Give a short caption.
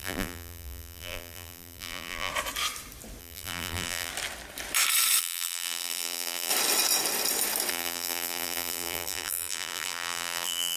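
Plastic produce bags crinkling and onions being handled and set down.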